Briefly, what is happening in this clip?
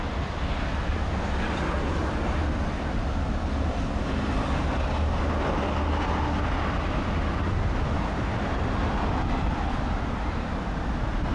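Steady outdoor road traffic noise with a strong low rumble.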